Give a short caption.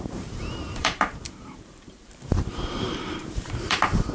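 Handling of a metal LED floodlight sitting on a kitchen scale.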